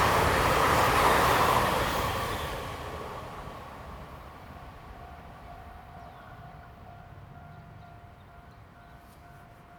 森林之歌, Chiayi City - Next to the railway track
Next to the railway track, Traffic sound, bird sound, The train runs through
Zoom H2n MS+XY + Spatial audio
West District, Chiayi City, Taiwan, 18 April 2017, 12:04